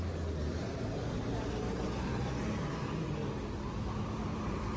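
Steady road-traffic noise in a busy town centre, with a vehicle engine running nearby.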